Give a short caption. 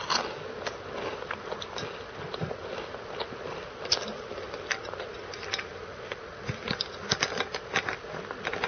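Crackers bitten and chewed close to the microphone.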